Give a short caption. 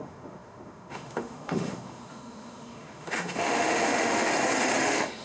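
Steam traction engine venting steam low on the boiler beside the footplate.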